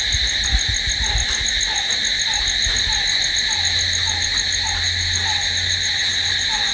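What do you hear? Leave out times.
Night chorus of crickets: a continuous high trilling.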